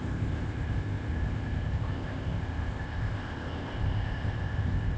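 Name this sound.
train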